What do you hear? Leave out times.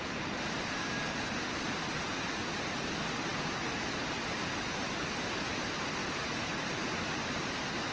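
Steady rush of whitewater on the Brooks River below Brooks Falls, an even roar with no pauses.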